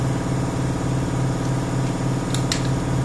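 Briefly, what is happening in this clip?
Steady low machinery hum.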